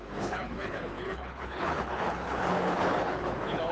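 Road traffic going by: a steady low engine rumble with faint voices over it.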